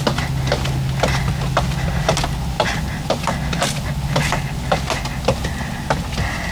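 Footsteps of a walker: short sharp clicks about twice a second over a faint steady low hum.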